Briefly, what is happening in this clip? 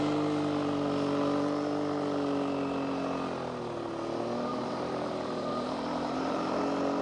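Engine and pusher propeller of a float-equipped motorised hang glider running at speed as it skims across water.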